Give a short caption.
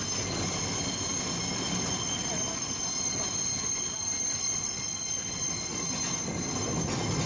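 A diesel-locomotive-hauled passenger train pulls out past the platform.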